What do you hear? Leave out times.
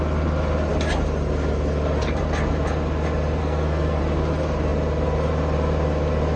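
Branson 4520 compact tractor's diesel engine running steadily while the tractor drags a rear box blade through dirt.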